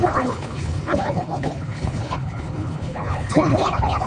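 Indistinct voices of people talking close by in short bursts, about a second in and again near the end, over a steady low hum.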